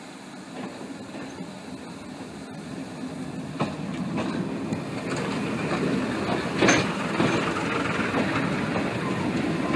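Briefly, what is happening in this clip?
Class 117 diesel multiple unit passing close by on the adjacent track.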